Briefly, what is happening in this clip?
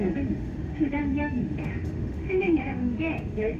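Yongin EverLine light-metro train running with a steady rumble on its elevated track.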